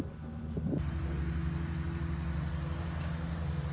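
Tour boat's engine running with a steady low drone, under a hiss of wind and water. It gets louder and fuller about a second in.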